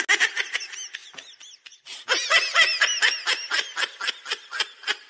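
A person laughing in a long run of short, repeated giggles, softer at first and stronger from about two seconds in.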